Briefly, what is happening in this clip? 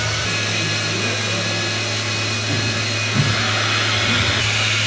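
Radio-controlled tipper truck's small electric hydraulic pump whining steadily as the tipper body raises and the soil load slides out, over a steady low hum.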